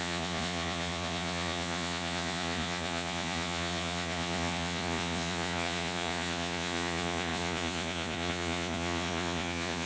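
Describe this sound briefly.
Truck engine running steadily under a constant hiss.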